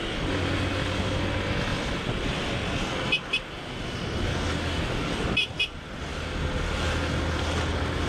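Yamaha Factor 125's single-cylinder four-stroke engine running under way in traffic, with steady wind and road noise. A horn gives a short double beep about three seconds in and again about two seconds later.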